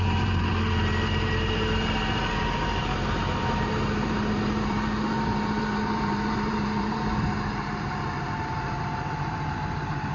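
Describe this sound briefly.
Cummins 6.7 turbodiesel of a Ram 5500 running steadily, with a faint whine that slowly falls in pitch.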